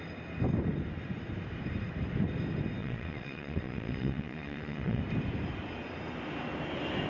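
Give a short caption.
Crane engine running steadily while lifting a boat, a continuous mechanical rumble.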